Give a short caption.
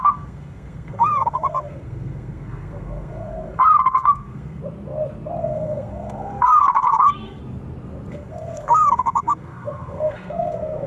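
Zebra dove (perkutut) cooing over and over.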